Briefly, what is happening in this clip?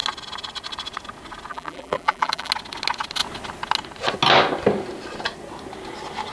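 A small screwdriver turns M3 screws into the hinge of a 3D-printed plastic box, with faint scraping and several sharp clicks and knocks of plastic as the box is handled.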